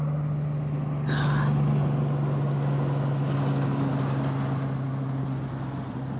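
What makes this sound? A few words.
engine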